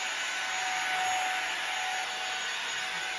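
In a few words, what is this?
vacuum cleaner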